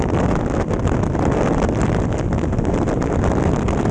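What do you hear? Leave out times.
Freefall wind blasting the camera's microphone during a tandem skydive: a loud, steady rush with rapid buffeting.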